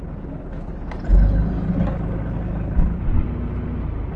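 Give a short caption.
New Holland L85 tractor's diesel engine idling.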